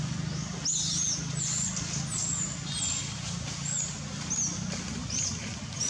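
Baby long-tailed macaque giving a run of short, high-pitched squeaks, about eight of them, the first and loudest about half a second in, over a steady low hum.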